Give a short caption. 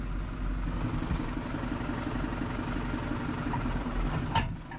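Tractor diesel engine running steadily.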